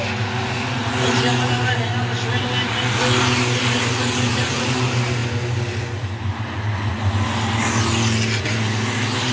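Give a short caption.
A pack of short-track stock cars racing around an oval, their engines droning steadily together and swelling several times as cars pass close by.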